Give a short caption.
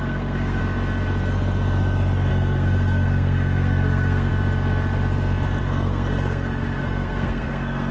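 Kubota BX2660 sub-compact tractor's three-cylinder diesel running steadily at part throttle under load, pulling a box blade that is cutting into the soil. A steady high whine sits over the engine note.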